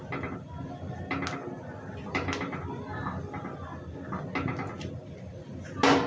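Metal ladle scraping and knocking against a metal kadai while stirring thick dal, about one clink a second, each with a short ringing tone. Near the end come two loud, ringing clangs half a second apart, as the ladle is knocked against the pan.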